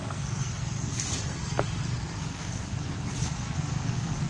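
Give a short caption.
Steady low outdoor rumble.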